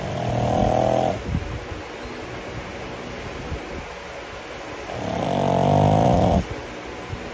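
A pug snoring loudly in its sleep: two long snores, each swelling and then cutting off sharply, about five seconds apart, with quieter snuffly breathing between them.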